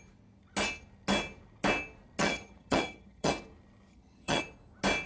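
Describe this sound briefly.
Blacksmith's hammer striking a hot 1 cm round steel bar on an anvil, drawing out a taper.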